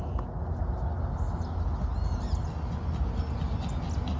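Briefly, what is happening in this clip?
Outdoor wind rumbling low and unevenly on the microphone.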